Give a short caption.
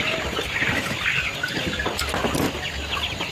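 Chickens clucking and calling throughout, with a few sharp clicks.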